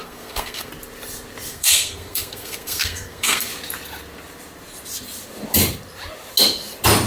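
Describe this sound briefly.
Scattered clicks, taps and knocks of motorcycle parts and hand tools being handled during assembly.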